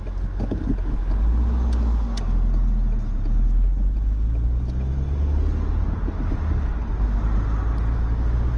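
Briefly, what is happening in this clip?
Car engine running with low road rumble, heard from inside the cabin while driving in traffic.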